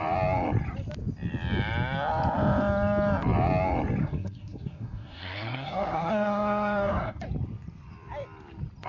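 Cattle mooing: two long, drawn-out moos in the middle, with shorter calls near the start and the end.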